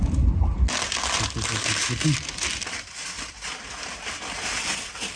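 Aluminium foil being crumpled and crinkled by hand as it is wrapped around food, from about half a second in until near the end. Before that, a wood fire burning in a ground pit gives a low rumble.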